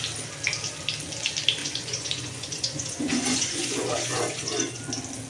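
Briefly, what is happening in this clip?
Hot oil sizzling and crackling in a steel kadhai as fried paneer cubes are lifted out with a slotted steel spoon, with scattered clicks and scrapes of the utensils against the pan.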